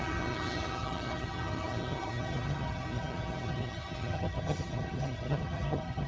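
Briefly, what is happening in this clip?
Double-stack intermodal train's well cars rolling past with a steady rumble and clicking of wheels over rail joints.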